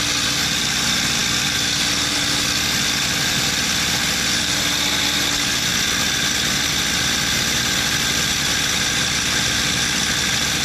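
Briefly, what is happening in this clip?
P-51 Mustang's Packard Merlin V-12 engine and propeller running steadily in cruise flight, heard from inside the cockpit along with wind noise.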